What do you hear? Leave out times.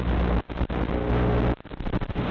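FPV quadcopter's electric motors and propellers running, heard loud and distorted as a steady hum through the drone's onboard camera audio, with many brief dropouts.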